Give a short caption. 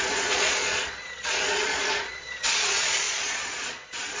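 Makita rotary sander-polisher with a 40-grit disc sanding the fibreglass around a surfboard fin chop to remove the damage.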